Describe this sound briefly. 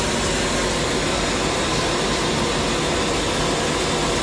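Veit trouser finisher at work over a steady machine-room hum.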